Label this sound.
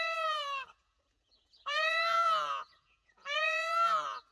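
peacock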